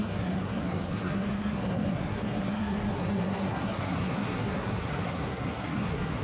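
Steady ambient rumble with a constant low hum, held at an even level and fading out near the end.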